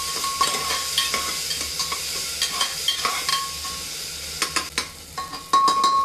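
A metal spatula stirring and scraping soft onion-tomato masala around the bottom of a metal pressure cooker: irregular clicks and scrapes against the pot over a soft frying sizzle, the loudest scrapes about five and a half seconds in.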